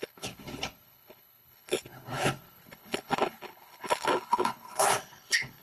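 A few short knocks and rattles of objects being handled and set down on a wooden workbench, the loudest a sharp clack about five seconds in.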